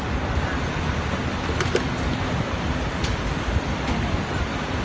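Steady background noise of a busy night-market food stall, with a couple of light clicks about two and three seconds in.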